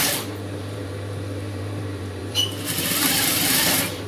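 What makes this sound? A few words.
sewing machine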